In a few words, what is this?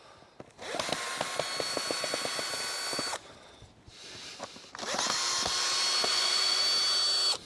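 cordless drill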